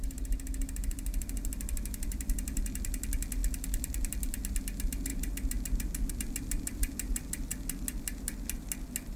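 Rapid, even clicking like a ratchet that gradually slows, over a steady low hum.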